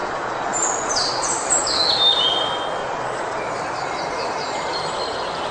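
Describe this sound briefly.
Birds chirping in short, scattered phrases over a steady outdoor background hiss.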